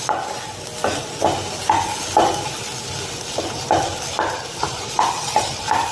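Metal spatula knocking and scraping against a non-stick frying pan as boiled potato pieces are lightly mashed and stirred, the pan ringing briefly at each knock, about two knocks a second with a short pause about halfway through. Faint sizzling of the potatoes frying in ghee underneath.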